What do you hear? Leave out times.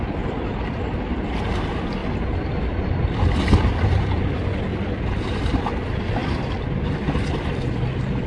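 Poolside ambience: a steady low rushing of wind on the microphone, with water splashing from a swimmer doing breaststroke drills.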